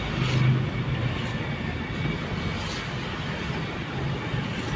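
Engine and road noise of a moving car heard from inside its cabin: a steady rumble with a low hum.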